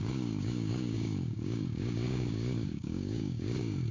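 Stomp Racing 140cc YX pitbike's single-cylinder four-stroke engine revving hard, the revs rising and falling over and over as the rear wheel spins in loose dirt on a steep bank.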